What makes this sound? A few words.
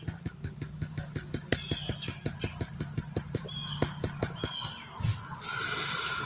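gold pan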